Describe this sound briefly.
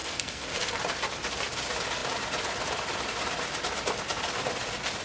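Shaving brush swirled over a soap-lathered face: a soft, wet swishing full of fine crackles, coming in spells with short pauses, as the lather is built up thick and dense.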